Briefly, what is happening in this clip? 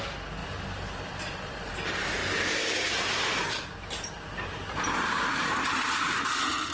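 Metal-spinning lathe running while a long hand-held spinning tool is pressed against a spinning sheet-metal disc to form a pan.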